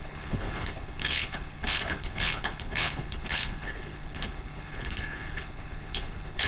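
Half-inch drive ratchet clicking as it is swung back and forth on a socket to unscrew a crankcase bolt. The clicks come in quick runs, then a few single clicks near the end.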